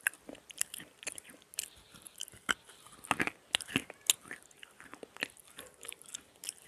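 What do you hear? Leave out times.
Black slate pencils being bitten and chewed close to a clip-on microphone: irregular sharp cracks and gritty crunching, with several louder bites spread through.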